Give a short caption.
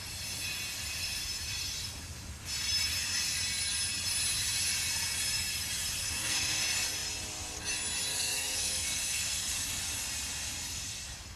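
Freight train cars (covered hoppers and tank cars) rolling past on a curve, with a steady low rumble of wheels on rail.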